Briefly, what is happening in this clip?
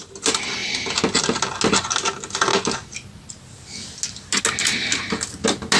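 Small clicks, taps and clatter of hands working inside an opened Dell Studio 1535 laptop, handling a screwdriver and small parts on the chassis and motherboard.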